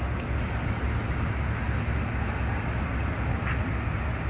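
Steady low rumble of a passenger train's diesel engine running while the train stands at the platform, with a few faint clicks.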